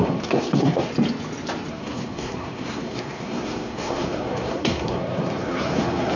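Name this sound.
frying food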